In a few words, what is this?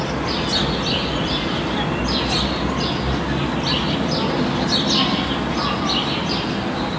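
bird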